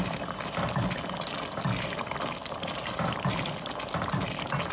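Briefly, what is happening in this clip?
Butter-based seafood boil sauce bubbling in a stainless steel pot, a steady simmering hiss.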